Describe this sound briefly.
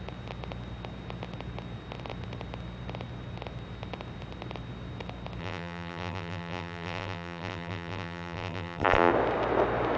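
Aircraft radio and intercom audio between transmissions: a low hiss with faint crackling static and a steady low hum.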